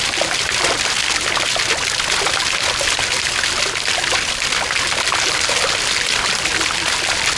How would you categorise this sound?
Sound effects > Natural elements and explosions